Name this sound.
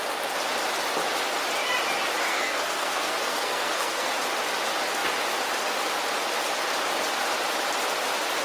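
rain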